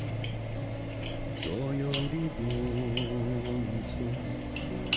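Small metal wrench tightening a brass pressure-release valve into a titanium espresso maker's boiler: a string of irregular sharp metallic clicks and scrapes, the loudest near the end.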